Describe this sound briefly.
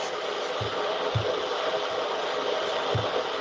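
Electric coffee grinder running on an open video-call microphone.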